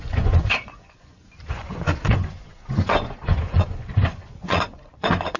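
A run of sharp, irregular knocks and thuds, about a dozen. A steady rushing noise starts near the end.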